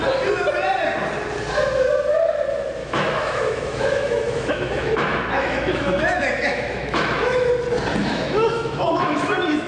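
Indistinct voices with thuds of bodies moving on the grappling mats, one sharp thud right at the start.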